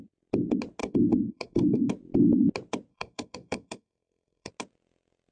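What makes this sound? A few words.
knocks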